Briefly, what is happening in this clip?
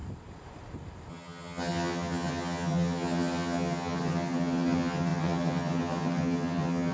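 A quieter low rumble.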